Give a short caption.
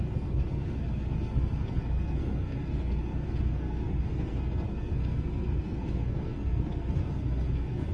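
Semi-truck engine running at low speed as the rig slowly manoeuvres, heard from inside the cab as a steady, loud low drone.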